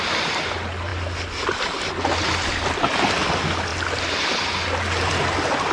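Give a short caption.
Wind buffeting the microphone over the wash of the sea, with a steady low hum underneath that briefly drops out now and then.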